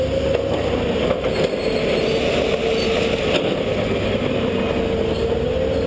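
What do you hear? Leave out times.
Excavator's diesel engine and hydraulics running under load as the arm digs, swings and dumps dirt, the engine note rising and falling with each move. A few brief knocks come from the bucket and dirt.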